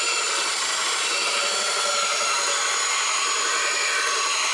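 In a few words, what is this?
belt file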